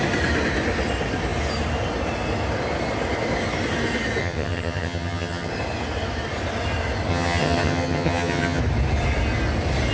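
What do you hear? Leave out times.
Double-stack intermodal freight cars rolling past on steel wheels: a steady, continuous rumble and rattle of wheels on rail.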